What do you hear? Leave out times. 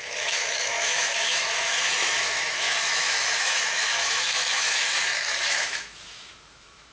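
Tri-ang Princess Elizabeth toy locomotive pulling two carriages round its track, motor and wheels running with a mechanical rattle in four stop-start spells.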